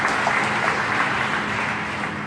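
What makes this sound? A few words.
applause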